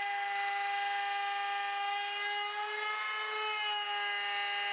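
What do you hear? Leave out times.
Table-mounted router with a flush-trim bit running at full speed, a steady high whine with a hiss of wood being cut. Its pitch shifts a little now and then as the bit takes up and loses load, trimming a plywood blank flush to its template.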